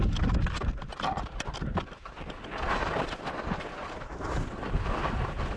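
Skis clattering and scraping over rock and thin, patchy snow, a quick run of knocks, then sliding steadily over snow from about two and a half seconds in.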